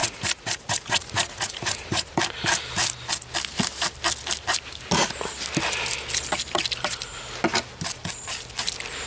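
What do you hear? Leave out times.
Knife scraping the scales off a pike on a wooden board.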